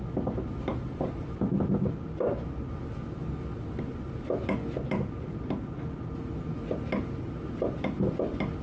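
Scattered metallic clicks and knocks from a screwdriver turning a gib screw and the steel slide of a Linotype knife block being worked by hand during adjustment. There is one louder knock about two and a half seconds in.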